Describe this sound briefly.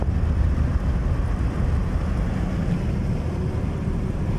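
Gusty wind and road noise heard inside the cabin of a Ford Focus 3 wagon with a roof box at about 90 km/h: a steady, deep rushing.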